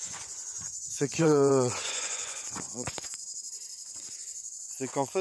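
Steady high-pitched chirring of insects. A man's voice is heard briefly, in a drawn-out sound about a second in and again near the end.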